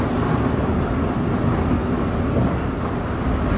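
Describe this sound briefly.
Steady low rumble and hum of subway station machinery.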